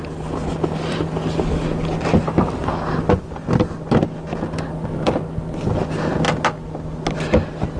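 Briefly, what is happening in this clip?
Screwdriver prying at a clipped-in plastic interior trim panel in a Tesla Model S's rear seat area, giving scattered clicks, knocks and scrapes as the clips refuse to pop loose. A steady low hum runs underneath.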